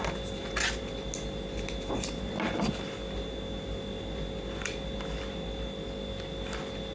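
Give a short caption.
Green paper petals of a large paper flower rustling and crinkling as they are handled and pressed into place: a few short scattered rustles.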